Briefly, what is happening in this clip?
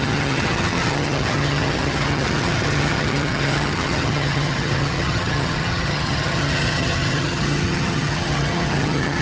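Motorcycle engine running steadily while riding, under a constant rush of wind and road noise.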